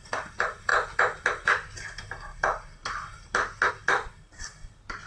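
A hand stirring thick semolina (rava) idli batter with Eno in a plastic bowl, making short, quick sounds about three or four times a second as the fingers work through the batter.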